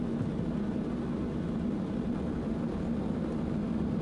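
Cabin noise aboard a Boeing 737-800 taxiing, heard over the wing: the steady low hum of its CFM56-7B jet engines at taxi power.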